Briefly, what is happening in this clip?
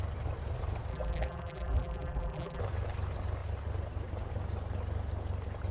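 Bass boat's outboard motor running steadily as a low rumble, mixed with the rush of wind and river water.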